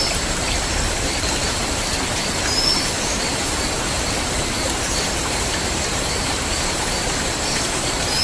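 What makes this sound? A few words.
ambience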